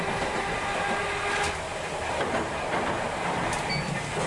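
Chikuho Electric Railroad 3000-series electric railcar running along the track, heard from the cab: a steady rumble of wheels on rail with a few clicks over the rail joints, and a thin steady tone that stops about one and a half seconds in.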